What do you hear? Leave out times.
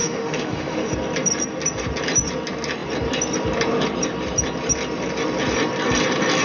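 Milling machine spindle running with a tap drill boring a shallow blind head-stud hole in an LS engine block, a steady machine whine with dense crackling ticks of the bit cutting. The spindle starts suddenly.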